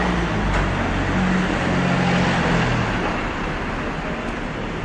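A car driving past on the street: engine hum and tyre noise that swell about two to three seconds in and then fade, over a steady wash of city traffic.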